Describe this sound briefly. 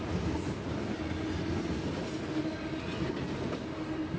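Double-stack intermodal freight train's well cars rolling past close by.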